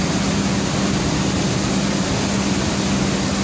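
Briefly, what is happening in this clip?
Steady din of zipper-tape needle looms running in a weaving shop: an even, dense rushing noise with a steady low hum underneath.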